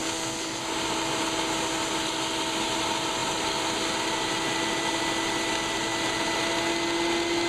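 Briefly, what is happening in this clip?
Shop vac running with a steady whine, its hose held to the intake of a Lego four-cylinder vacuum engine to drive it on suction; the suction is a little too much for the engine.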